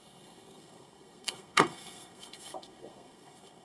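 Paper and card being handled and laid down on a work table: a quick swish, then a sharp slap about two seconds in, followed by about a second of light rustling.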